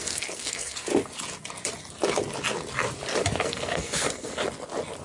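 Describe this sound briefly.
Young rams biting and crunching raw cabbage close to the microphone, an irregular run of wet crunches and chewing.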